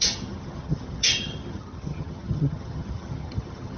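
Paper-craft handling noises as a paper strip is pressed into place on paper on a hard floor: two short, crisp crackles about a second apart, then a few soft low bumps.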